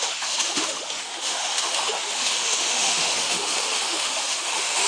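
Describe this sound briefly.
Black Sea water washing and trickling over rocks in the shallows, with scattered sharp splashes.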